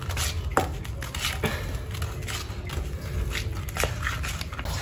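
Metal spoon stirring a thick flour-and-water batter in a stainless-steel bowl: soft scraping with a few light clicks of the spoon against the bowl as the lumps are worked out.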